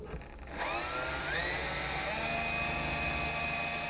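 Cordless drill starting about half a second in, drilling a tuner screw hole in the guitar's wooden headstock. Its motor whine climbs in pitch as it speeds up, then runs steady.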